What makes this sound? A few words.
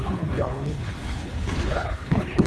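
mushroom trainer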